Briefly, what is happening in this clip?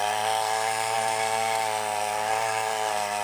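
Two-stroke chainsaw cutting through a coconut palm trunk.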